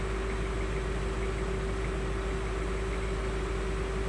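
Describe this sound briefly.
Parked Land Rover Discovery 2's engine idling steadily, heard from close under the front bumper, with a constant low rumble and an even hum.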